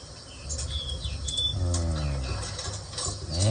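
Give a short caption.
Pet birds at a wooden play stand: scattered light taps and clicks of beaks and feet on wood and food.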